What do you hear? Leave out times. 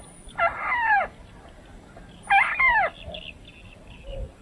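Shrike calls.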